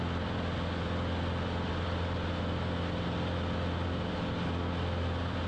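Grumman AA-5 single-engine light airplane's piston engine and propeller running at takeoff power in the climb just after lift-off: a steady low drone.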